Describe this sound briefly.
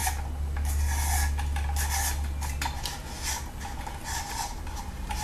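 Large spiral compact fluorescent bulb being screwed into a plastic lamp-holder socket: irregular scraping and rubbing with many small clicks as the base turns in the thread.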